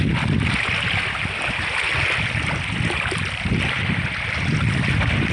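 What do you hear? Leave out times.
Small freshwater waves washing and lapping onto a reservoir's muddy shore.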